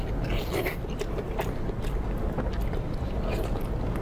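Close-miked eating: chewing, biting and wet mouth clicks on braised pork, over a steady low rumble.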